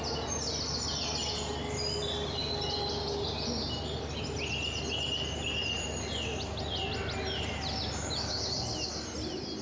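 Dawn chorus of many songbirds singing at once, with overlapping rapid trills, chirps and whistled phrases throughout, over a low steady rumble.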